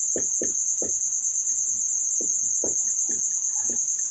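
A marker pen writing on a whiteboard, making short irregular scratching strokes a few times a second. Behind it runs a steady high-pitched pulsing trill, like a cricket's, which is the loudest sound throughout.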